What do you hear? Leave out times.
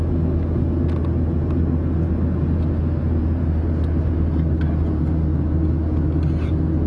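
Road noise inside a moving car: a steady low rumble of engine and tyres.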